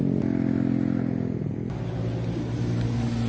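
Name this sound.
engine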